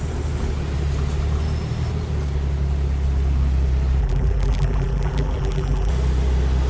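Infiniti G35's 3.5-litre V6 and road noise heard from inside the cabin while driving, a steady low drone that deepens about two seconds in.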